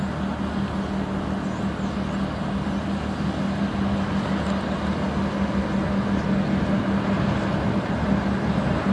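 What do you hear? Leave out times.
Ferry diesel engines droning steadily: a low, even hum under a soft rushing noise.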